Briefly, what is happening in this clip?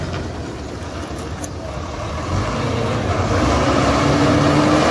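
Heavy diesel lorry engines running.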